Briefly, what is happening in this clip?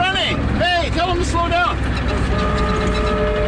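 Engine noise during a tow-start of a Ford truck with water in its fuel: a loud, continuous low drone of vehicle engines under way.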